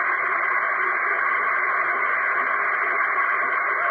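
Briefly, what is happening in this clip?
Large crowd applauding and cheering, a steady rush of sound with no break, heard through an old, thin-sounding archival recording.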